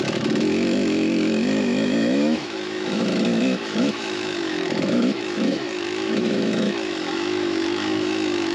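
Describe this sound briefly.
Kawasaki KDX200 two-stroke single-cylinder dirt bike engine under way on the trail, pitch rising and falling with the throttle.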